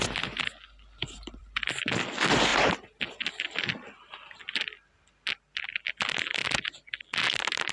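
Short, irregular crackles, rustles and clicks picked up very close to an earphone's in-line microphone: a paper tissue wiped over the mouth and the microphone cable being handled.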